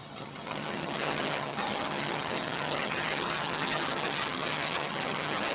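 Loud, steady rumbling and rattling noise of buildings and street fixtures shaking in an earthquake. It swells about a second in, then holds.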